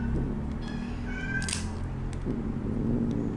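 Tabby cat giving two short, high meows about a second and a half apart while its claws are trimmed, with a sharp snip of the pet nail clippers right at the end of the second meow.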